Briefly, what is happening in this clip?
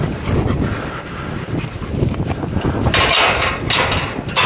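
Footsteps swishing through grass.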